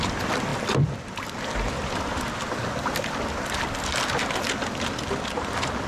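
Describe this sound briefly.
Water lapping and splashing against the hull of a small wooden outrigger boat, a steady wash, broken by a few sharp knocks.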